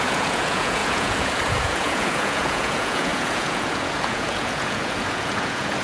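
Shallow river flowing over stones: a steady rush and ripple of moving water.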